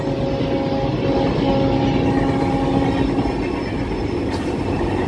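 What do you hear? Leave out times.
Indian Railways train horns sounding over the rumble and clatter of a moving train. Two short blasts come first.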